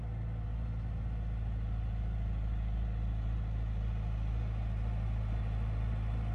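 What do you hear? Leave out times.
Diesel engine of heavy earthmoving equipment running steadily.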